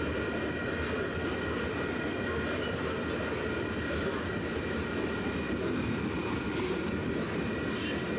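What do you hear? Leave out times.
Freight train of covered hopper cars rolling past at speed: a steady, loud rumble of steel wheels on rail, with a steady high-pitched ringing of several tones held over it throughout.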